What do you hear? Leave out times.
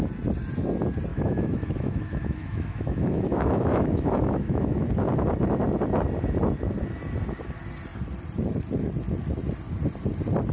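Riding noise from an e-mountain bike on asphalt, picking up speed from about 15 to 25 km/h: wind rumbling and gusting on the handlebar-mounted microphone over the roll of knobby tyres.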